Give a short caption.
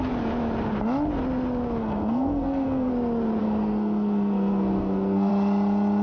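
A track-day vehicle's engine heard onboard while lapping a circuit at speed. The revs climb and fall.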